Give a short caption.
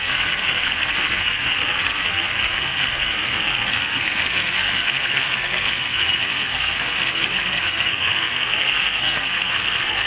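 Laser fabric-cutting machine running as its head cuts a pattern: a steady hissing whir.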